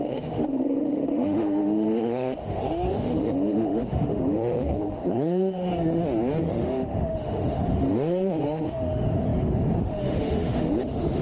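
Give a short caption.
Yamaha motocross bike's engine heard on board while racing, its pitch rising and falling over and over as the throttle is opened and closed through corners and gear changes.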